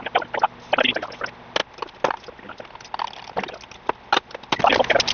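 Stirrer lightly clinking and scraping in glass measuring cups of hot liquid soft-plastic plastisol, scattered small taps over a faint low hum. Near the end a louder steady hiss with more clinks sets in.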